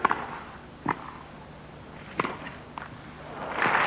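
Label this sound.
tennis racket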